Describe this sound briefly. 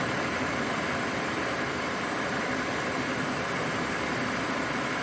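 Engine of a truck-mounted hydraulic crane running steadily while the crane lifts a car, an even noise with no breaks.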